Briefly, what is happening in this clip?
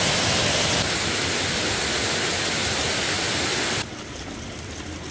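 Fast-flowing creek rushing over rocks, a loud steady hiss of water.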